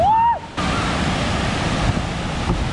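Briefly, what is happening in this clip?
Steady rush of whitewater pouring down a steep granite slide into a churning pool.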